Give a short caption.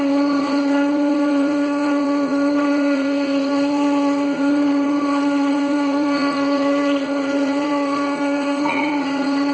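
CNC stone router spindle running with a steady whine as its bit engraves a marble slab.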